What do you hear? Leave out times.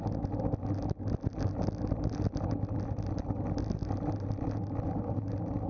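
Steady rush of wind on an action camera's microphone, with road and tyre noise from a road bicycle being ridden at speed.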